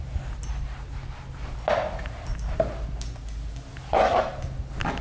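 Whiteboard eraser wiping the board: a few short swipes and knocks against it over a low room hum.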